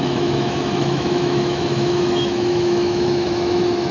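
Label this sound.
crane engine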